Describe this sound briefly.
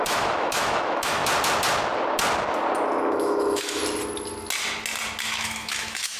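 9mm Glock pistol fired in fast strings of shots, each crack trailing off in the echo of an indoor range.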